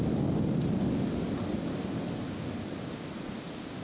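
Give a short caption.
Severe thunderstorm: heavy rain pouring steadily.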